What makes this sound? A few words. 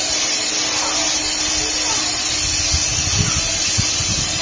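spray can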